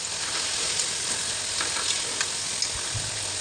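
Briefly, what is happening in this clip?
Pakoras deep-frying in hot oil in a metal kadhai: a steady sizzling hiss, with scattered clinks and scrapes of a utensil against the pan.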